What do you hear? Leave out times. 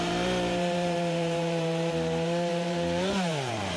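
Echo CS-3510 two-stroke gas chainsaw cutting through a log at full throttle with a high, steady engine note.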